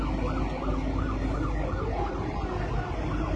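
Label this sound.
siren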